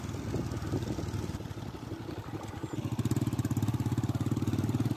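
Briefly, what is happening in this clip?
Small motorcycle engine running under way on a dirt track, with a fast, even beat.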